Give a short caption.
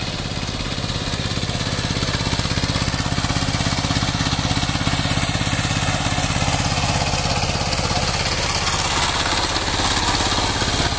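Two-wheel power tiller's single-cylinder diesel engine running steadily under load as it works through paddy mud.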